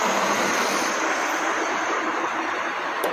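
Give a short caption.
Steady rushing background noise.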